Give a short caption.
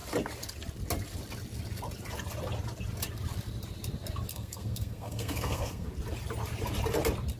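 Steady low rumble of the fishing boat's engine, with plastic bag crinkling and scattered clicks and knocks as krill bait is emptied into a metal chum box on the rail.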